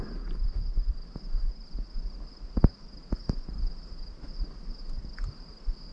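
Insects trilling steadily at a high pitch, over footsteps through dry grass with a few sharp knocks, the loudest near the end.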